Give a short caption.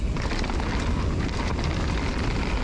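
A mountain bike descending a dirt jump trail at speed: wind buffeting the action camera's microphone and tyre and trail noise, broken by brief lulls and a few sharp knocks over the jumps.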